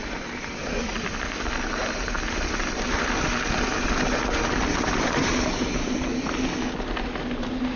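Mountain bike riding over a rough dirt trail: tyres crunching and bike parts rattling over stones and bumps, dense with small clicks. A steady hum runs through most of it, and it grows louder around the middle.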